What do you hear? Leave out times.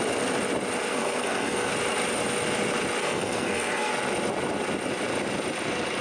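Airbus H135 twin-turbine helicopter climbing out overhead after takeoff: steady rotor and turbine noise with a high whine. It grows louder.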